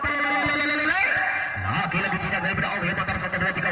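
Several people's voices shouting and calling over one another during a volleyball rally. One voice holds a long note through the first second, then rises.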